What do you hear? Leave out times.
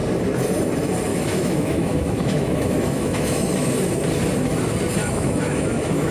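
Passenger train running on the rails, heard from outside an open coach window: a steady rumble of wheels on track mixed with wind.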